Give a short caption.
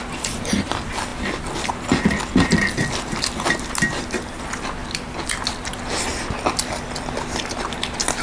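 Close-miked eating sounds of rice and chicken curry eaten by hand: chewing and lip smacks, with scattered clicks and scrapes of fingers on metal plates.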